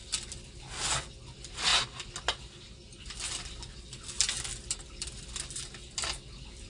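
Dry powder sprinkled by hand onto a disposable aluminium foil tray: a soft, scattered patter with light foil crinkles and a few brief rustling swishes and small clicks.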